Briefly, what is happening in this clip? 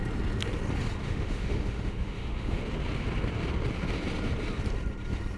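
Strong gusting wind buffeting the helmet-mounted microphone, a steady low roar over the Honda Africa Twin's parallel-twin engine running as the bike rolls along a gravel road.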